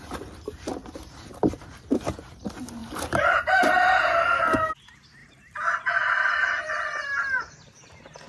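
A rooster crowing twice, each crow lasting a couple of seconds; the first cuts off suddenly and the second falls away in pitch at the end. A few sharp knocks come before the crows.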